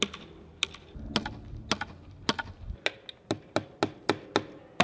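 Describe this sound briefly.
Hammer driving fence staples into a wooden fence post to fasten woven wire.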